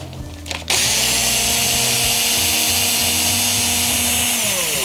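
Electric screwdriver motor starting suddenly, running at a steady speed for about four seconds, then winding down in a falling whine as the trigger is let go, while backing out a screw.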